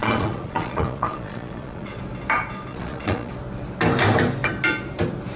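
Wooden spatula scraping and knocking against a wok and a glass bowl as fried food is scraped out of the pan, in short irregular strokes with a few clinks.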